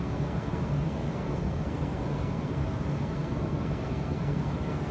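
NSW TrainLink V set double-deck electric train rolling slowly alongside the platform: a steady rumble with a low hum and no separate knocks or horn.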